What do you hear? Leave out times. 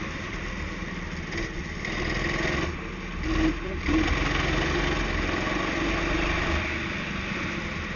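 Go-kart engine heard from on board, revving up through the gears on the straights and dropping back as the kart slows for corners, over and over for several laps' worth of bends.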